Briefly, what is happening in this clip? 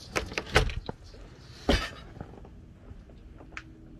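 A door being handled: a few sharp clicks and knocks.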